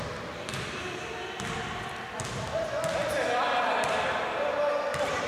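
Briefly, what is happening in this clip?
Basketball bouncing repeatedly on a hardwood gym floor during play, with voices calling out, echoing in a large indoor sports hall.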